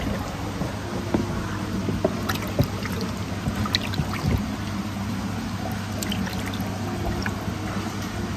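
Water trickling steadily, with scattered small splashes and knocks, the sharpest about halfway through.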